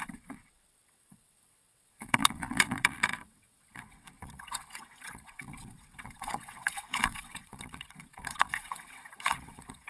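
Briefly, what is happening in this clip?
Choppy lake water splashing and slapping against the hull of a Jackson Coosa kayak under way, an irregular crackle of small splashes over a steady wash.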